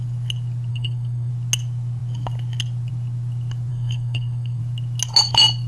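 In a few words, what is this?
tableware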